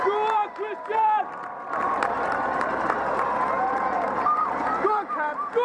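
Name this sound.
crowd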